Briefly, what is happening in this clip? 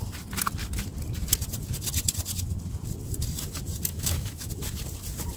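Footsteps in rubber clogs scuffing over dry soil and wood-chip mulch, with the crackle and rustle of dry plant debris and soil being handled while weeding: many small, sharp, irregular clicks.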